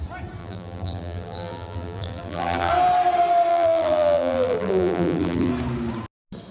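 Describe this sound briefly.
Basketball game sound in a hall: the ball bouncing on the hardwood court and voices of players and spectators.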